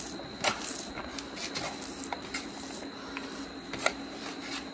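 Bare fingers squishing and mixing cooked rice on a ceramic plate, with soft scattered ticks and two sharp clicks, about two-thirds of a second in and about four seconds in. A steady low hum runs underneath.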